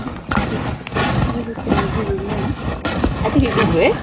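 Long wooden stirring sticks working a thick shea nut mash in a metal cooking pot, scraping and knocking against the pot. One sharp knock about half a second in is the loudest sound.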